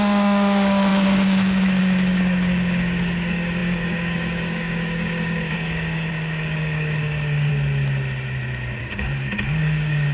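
Suzuki GSX-R750 sportbike's inline-four engine running on the road, its note sinking slowly as the revs fall, with a short dip and then a rise in pitch about eight and a half seconds in. Wind rushes over the microphone.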